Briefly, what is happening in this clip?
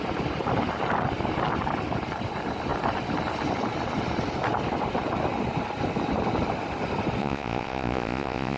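Wind buffeting the microphone of a phone held on a moving motorcycle, over the steady running of the motorcycle's engine at road speed.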